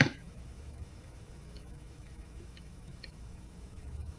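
A computer mouse click sounds sharply just after the start. A few faint, scattered ticks follow over a low steady hum.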